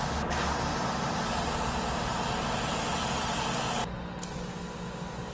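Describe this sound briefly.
Paint being sprayed onto a plastic scale model.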